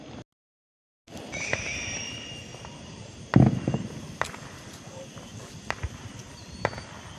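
Consumer fireworks going off: a high whistle, then a loud sharp bang about three and a half seconds in, followed by a few scattered cracks and pops.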